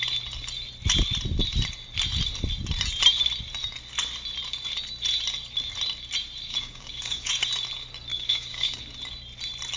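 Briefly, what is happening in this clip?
Small metal bells on a hand-swung censer jingling steadily, the censing that opens Byzantine-rite Vespers.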